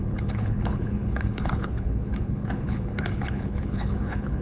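Fingers handling folded paper and clear adhesive tape up close, pressing the tape down onto the paper box: an irregular run of small crackles and clicks, over a low steady hum.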